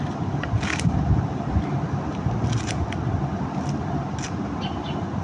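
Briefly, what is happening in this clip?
Kitchen scissors snipping through spinach leaves.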